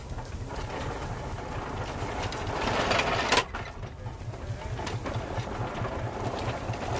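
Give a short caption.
Belt-driven 1910 Columbia hay baler running off a Farmall H tractor.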